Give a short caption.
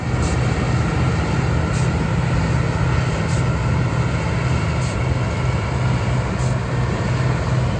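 New Holland TX68 Plus combine harvester at work in barley, its 310-horsepower Iveco diesel engine and threshing machinery running steadily with a strong low hum.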